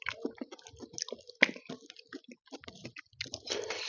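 Close-miked eating sounds: wet chewing and mouth clicks, with the squish of rice and taro root curry being mixed by hand on a metal plate. The sounds come as many short clicks, with one sharper click about one and a half seconds in and a thicker wet squelching stretch near the end.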